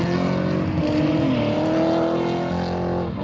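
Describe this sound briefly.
Two drift cars sliding in tandem, their engines held at high revs, the pitch rising and falling as the throttle is worked, over the hiss of spinning tyres.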